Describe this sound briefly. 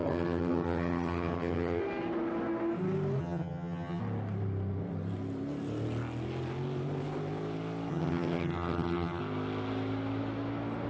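Race car engines at speed, led by the deep V8 of the NASCAR Next Gen Chevrolet Camaro ZL1; the note eases down in pitch as the cars pull away.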